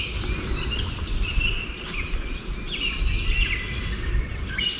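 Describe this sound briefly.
Songbirds chirping over and over, short high notes falling in pitch, over a low outdoor rumble.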